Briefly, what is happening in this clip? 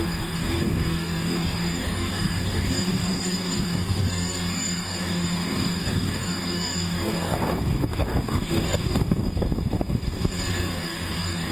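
Small radio-controlled aircraft's motors and propellers, recorded from on board, giving a steady multi-tone hum that shifts a little in pitch as it flies.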